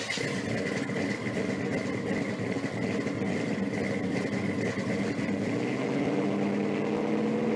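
A car engine running loudly and steadily, with a thin high whine over it; its pitch rises slightly near the end before it fades out.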